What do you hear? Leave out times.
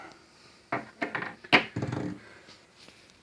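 A man singing wordless "la" notes in three short phrases, each held and sliding in pitch, the last one falling and breathy.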